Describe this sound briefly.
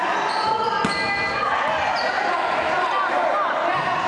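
Rubber dodgeballs thudding as they are thrown, strike and bounce on a hard gym floor.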